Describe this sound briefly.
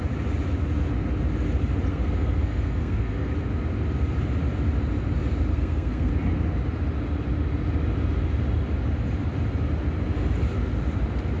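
Tugboat's diesel engines running steadily, heard from on board as a loud, even, deep rumble.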